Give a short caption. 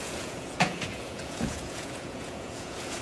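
Flat paintbrush worked across a canvas: faint brushing over a low hiss, with a few soft clicks and taps from the brush and the handled canvas.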